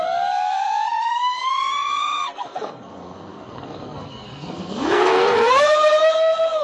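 A Tyro109 5-inch FPV quadcopter's brushless motors and tri-blade propellers whine, rising in pitch as it climbs. About two and a half seconds in the throttle is cut to idle, leaving a low, quieter whir while the quad hangs in the air. About five seconds in the throttle is punched again: a loud, sharply rising whine that settles to a steady pitch.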